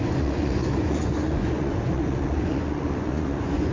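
Steady traffic noise from cars and heavy trucks passing on a busy multi-lane road, with a low rumble.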